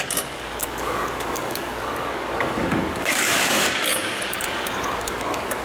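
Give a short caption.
Cordless drill-driver running in short bursts as it backs out the grille's Torx screws.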